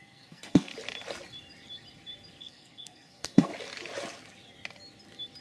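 Hand-thrown balls of groundbait splashing into the river: two short, sudden plops, about half a second in and again about three seconds in.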